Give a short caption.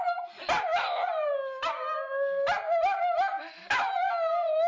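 Small dogs howling and yapping loudly almost without a break: long wavering howls that slide up and down in pitch, broken by rapid sharp yips and barks.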